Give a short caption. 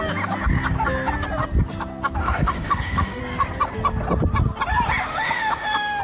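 Many roosters in rows of wire pens clucking and calling over one another, the short calls overlapping throughout.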